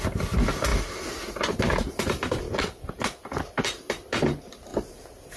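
Irregular clicks and light knocks of small tool parts being handled on a wooden table, a dozen or so, the loudest about one and a half and two and a half seconds in.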